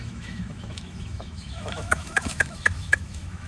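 A hen foraging gives a quick run of about five short, sharp clucks a little past the middle, over a steady low background hum.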